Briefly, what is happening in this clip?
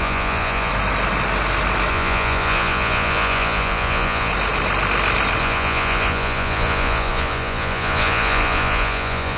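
Diesel engine of a John Deere four-wheel-drive tractor running steadily while hooked to a field cultivator.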